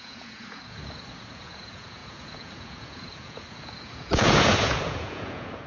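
A single .270 Winchester rifle shot about four seconds in, a sharp crack whose report echoes and fades away over the next second and a half or so.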